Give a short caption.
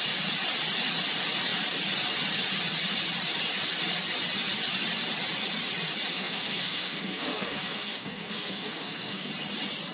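Air hissing out of a Toyota C-HR's rear tyre through the valve stem as a finger holds the valve core down, deflating the tyre.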